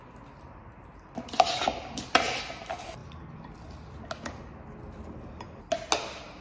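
A metal spoon clinking and scraping against a mixing bowl and dinner plates as salad is spooned out. There are a few sharp clinks, the loudest about one and a half seconds in and again about five and a half seconds in.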